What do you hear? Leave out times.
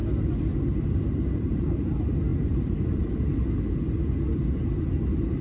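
Steady low cabin rumble inside a Boeing 737 in flight: jet engine and airflow noise heard from a window seat, unchanging throughout.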